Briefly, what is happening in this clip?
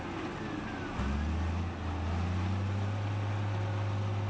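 Heavy diesel construction machinery running steadily with a low engine hum.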